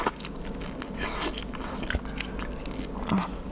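Close-up eating sounds of a person biting and chewing a whole marinated prawn held at the mouth: a quick run of small wet clicks and crackles.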